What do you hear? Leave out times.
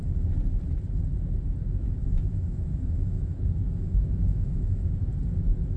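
Steady low rumble of a car's road and engine noise heard from inside the cabin while driving, with a few faint clicks.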